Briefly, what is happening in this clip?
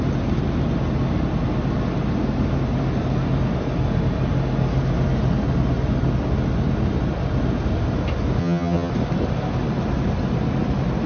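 Motor boat's engine running steadily, a constant low drone heard from inside the wheelhouse.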